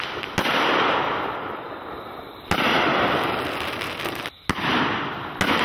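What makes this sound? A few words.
firework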